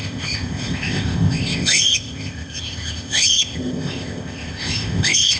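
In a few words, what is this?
lorikeet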